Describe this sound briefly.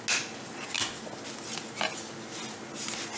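Baseball trading cards being flipped through by hand: four faint, sharp flicks as cards slide off the stack.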